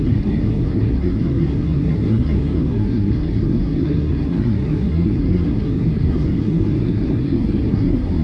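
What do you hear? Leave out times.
Steady low roar of jet airliner cabin noise, engines and rushing air, on final approach, heard from inside the passenger cabin. A faint steady high tone rides over it.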